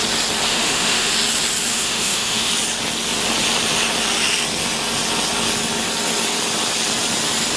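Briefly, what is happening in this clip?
Electric podiatry nail drill running steadily as its burr grinds down a fungal toenail, a continuous hiss over a steady hum, brightening at times as the burr presses on the nail.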